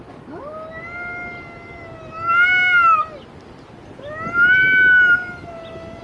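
Two long, drawn-out cat yowls in a face-off between two cats, the threatening caterwaul of a territorial standoff. The first builds slowly and swells loud about two seconds in. The second swells about four seconds in and trails off falling.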